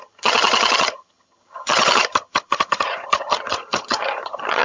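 Paintball markers firing in rapid strings of sharp pops: a fast burst, a short break, another fast burst about two seconds in, then separate shots at about five or six a second.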